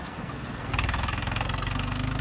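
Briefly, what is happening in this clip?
Engine running steadily.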